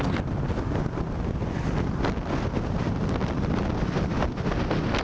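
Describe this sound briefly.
Wind buffeting the microphone of a camera carried on a moving car, a loud steady rumble mixed with road noise.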